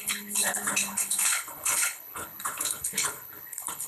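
Cutlery and dishes clinking at a meal table: a string of irregular short clicks and clinks of spoons and forks on plates.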